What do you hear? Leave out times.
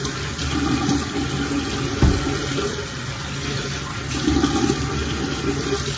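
Bathroom sink tap running steadily, with water splashing unevenly as a face is washed under it.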